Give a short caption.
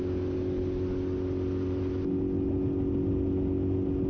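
Outboard motor on a Gheenoe LT10 skiff throttling up.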